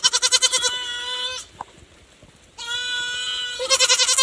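Goat kid bleating twice, each call a long quavering bleat of about a second and a half, with a pause between them.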